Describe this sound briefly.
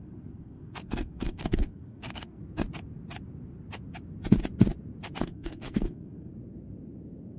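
Computer keyboard typing: bursts of rapid key clicks with pauses between.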